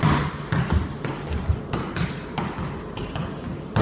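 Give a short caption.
Football being volleyed against a wall again and again: a long, irregular series of sharp thuds as the foot strikes the ball and the ball hits the wall, without a bounce on the ground.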